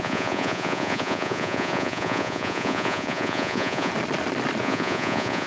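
Steady rain pattering, a dense crackle of fine drops.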